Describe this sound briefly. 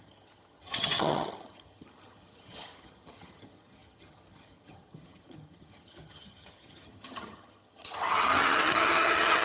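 A few sharp clicks and knocks from a bar clamp being slid and tightened.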